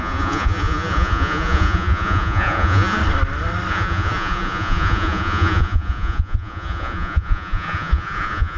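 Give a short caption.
Two-stroke single-cylinder engine of a 2009 Yamaha YZ125 motocross bike, heard from on board while riding the track, its pitch climbing and dropping again and again as the throttle is opened and shut through turns and jumps. A dense low rumble runs underneath.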